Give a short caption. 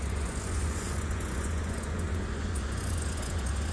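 A steady low hum under faint background hiss, with a few faint ticks.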